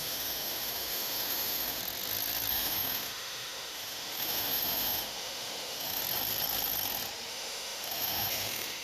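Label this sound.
power tool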